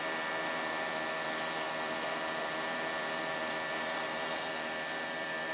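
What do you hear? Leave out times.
Cabin noise of an Airbus A320 in flight from its IAE V2527-A5 turbofan engines: a steady drone over hiss, with many steady tones held throughout.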